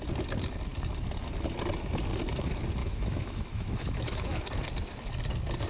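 Mountain bike rolling fast down a dirt single track: a steady rumble of tyres and wind on the camera microphone, with frequent small rattles and clicks from the bike over bumps.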